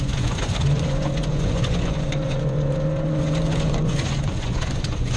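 Rally car's engine running hard, heard inside the cabin, over the crunch of gravel under the tyres and the rattle of stones thrown against the underbody. The engine note holds steady, then drops in pitch about four and a half seconds in.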